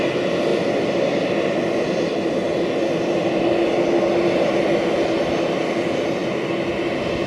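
Boeing 737 airliner's turbofan engines running at low taxi thrust as it rolls along the runway: a steady rumble with a held whine over it.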